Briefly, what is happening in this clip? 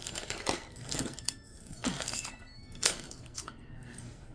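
Rustling and crinkling of items being handled and set down, with a few scattered light knocks.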